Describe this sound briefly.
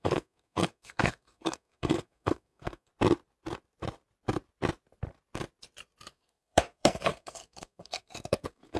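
Hard ice being bitten and chewed close to the microphone.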